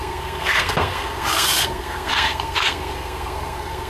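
Test leads and clips being handled and connected to a battery on a wooden workbench: a single knock about a second in, then a few short rubbing scrapes, over a faint steady hum.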